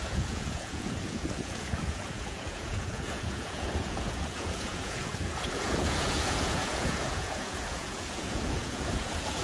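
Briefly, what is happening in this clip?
Sea waves surging and breaking against rocks at the water's edge, with wind buffeting the microphone as a low rumble.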